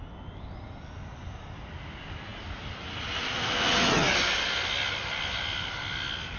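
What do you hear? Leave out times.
Arrma Limitless V2 RC speed-run car with a Castle 1721 brushless motor on 6S making a full-speed pass, clocked at 143 mph.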